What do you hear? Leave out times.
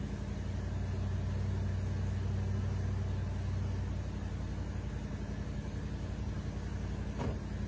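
1975 Dodge Ramcharger's engine cold-starting.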